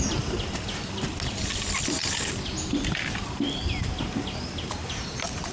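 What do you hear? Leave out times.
Scattered sharp clicks and light rustling as a freshly caught fish is handled and unhooked, with a few faint high chirps in the background.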